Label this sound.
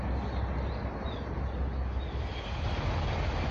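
ambient noise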